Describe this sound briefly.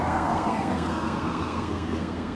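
Low-flying fixed-wing plane passing overhead.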